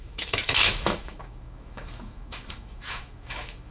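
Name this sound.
nail gun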